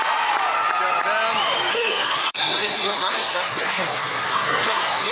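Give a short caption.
Busy volleyball hall: many voices talking and calling out across several courts, with sneakers squeaking on the hardwood floor and volleyballs being hit and bouncing, all echoing in the large gym.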